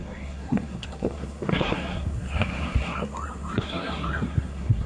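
Small boat rocking on a backwater, water lapping and sloshing against the hull, with a few light knocks. A short run of about five quick chirps comes about three seconds in.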